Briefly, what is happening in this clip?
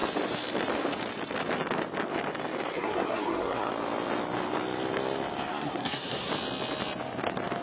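Honda Super Cub's small four-stroke single-cylinder engine running hard on the road, its pitch rising and falling again and again as the throttle opens and closes through the bends.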